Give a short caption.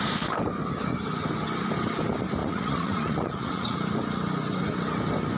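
A motorcycle being ridden along a road: its engine running steadily under continuous wind and road noise.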